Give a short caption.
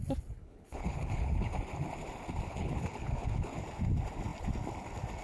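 Water rushing and gurgling steadily as it pours from an inlet into a brim-full pond, running hard after torrential overnight rain.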